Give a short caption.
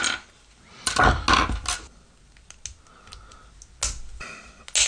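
Irregular sharp clicks, snips and small metal clinks of hand tools at work on Anderson Powerpole connectors: flush cutters snipping wire and crimping contacts, with small metal parts handled on a wooden desk. About a dozen separate clicks with quiet gaps between them.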